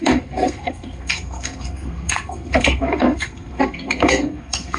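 Crisp, hollow fried puri shells cracking as they are broken open by hand and chewed: a string of sharp, irregular clicks and crackles.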